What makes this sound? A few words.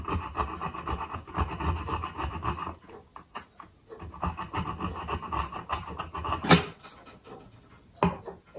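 metal scraping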